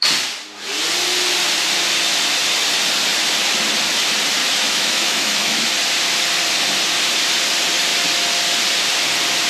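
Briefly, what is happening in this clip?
STIHL pressure washer running, its jet of water spraying onto concrete walls, a steady loud hiss with the machine's motor under it. It starts abruptly just after the opening and runs without a break.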